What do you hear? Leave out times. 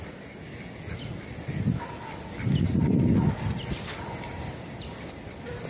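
Mallard ducks calling faintly over quiet outdoor ambience.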